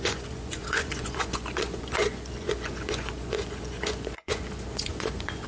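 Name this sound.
chewing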